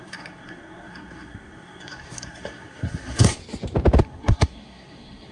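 Several sharp clicks and knocks in quick succession from about three to four and a half seconds in: hard objects being handled on a workbench.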